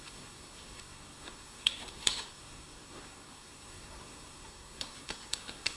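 Computer keyboard keys tapped in two short runs, about one and a half seconds in and again near the end, as a username and then a password are typed. A steady low background hum runs underneath.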